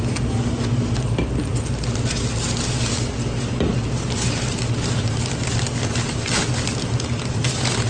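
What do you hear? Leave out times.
Light clinks and rattles of small hard objects over a steady low hum.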